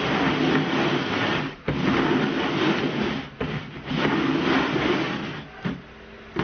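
Plastic bowls slid and shuffled across a tabletop: a loud rumbling scrape in several runs of one to two seconds, with short breaks between them.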